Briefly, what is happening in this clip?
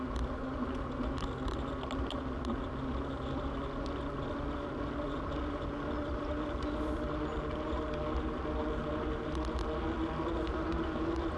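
Bicycle rolling fast on a paved trail.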